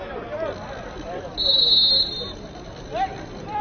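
A referee's whistle blown once, a steady shrill blast lasting just under a second about one and a half seconds in, over scattered shouts of players on the pitch.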